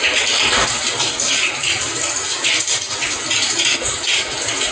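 Hands handling and lifting a compact TIG welder: faint scattered rustles, light knocks and scrapes, with a slightly louder knock under a second in.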